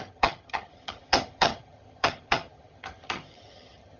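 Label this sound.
hammer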